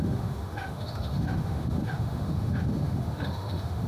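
Wild birds calling: a short call repeated about every half second to second, with a few quick high rising chirps about a second in and near the end, over a steady low rumble.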